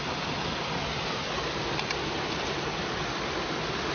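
Waterfall in a gorge rushing steadily, with two small clicks about two seconds in.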